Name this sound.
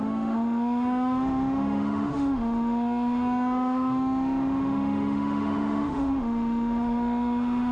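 race car engine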